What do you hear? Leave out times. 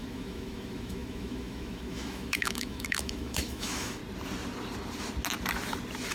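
Small cosmetic products handled close to the microphone: scattered sharp clicks, taps and crinkles as the items are turned in the fingers and set down, over a steady low hum.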